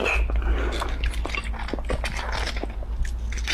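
Close-miked mouth sounds of eating raw sea urchin roe: a short loud slurp as the roe is taken in, then soft wet chewing with many small lip and tongue clicks.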